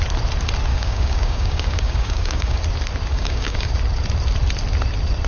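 Wood fire burning: frequent sharp crackles and pops from the burning logs over a steady low rumble of the flames.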